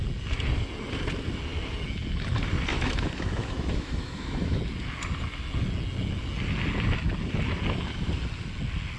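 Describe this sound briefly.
Wind buffeting the action camera's microphone, mixed with mountain-bike tyres rolling over a dirt and gravel trail on a fast descent.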